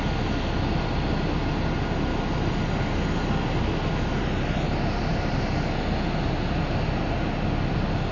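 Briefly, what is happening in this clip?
Steady jet aircraft noise on the airport apron from the parked Air Force One, a Boeing 747-based VC-25A: an even rumble with a thin, constant high whine over it.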